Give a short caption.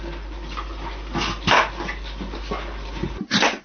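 A knife slicing through an apple onto a plastic cutting board: four short, crisp cuts.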